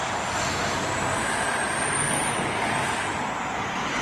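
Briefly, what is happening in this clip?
A heavy road vehicle passing in city traffic.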